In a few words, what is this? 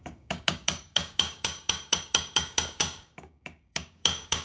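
hammer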